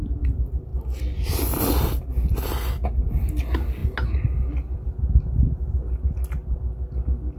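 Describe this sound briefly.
A man slurping cold spicy instant bibim noodles off chopsticks.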